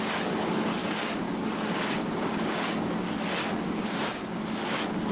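Fairey Rotodyne running on the ground with its rotor turning: a steady engine hum under a rhythmic whooshing that swells about every three-quarters of a second.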